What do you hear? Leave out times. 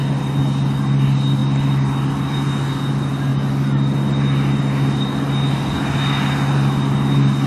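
Deutz-Fahr 5690 HTS combine harvester running under load while cutting spring barley: a deep, steady engine drone with a thin high whine held over it.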